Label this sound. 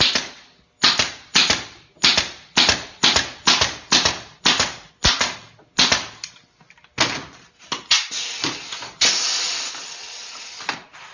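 staple gun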